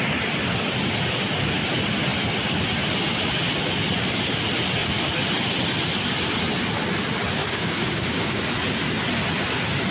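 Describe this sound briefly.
Swat River in flood, a fast, muddy torrent of water rushing without a break in a steady wash of noise.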